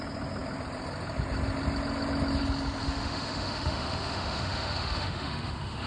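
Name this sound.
truck engine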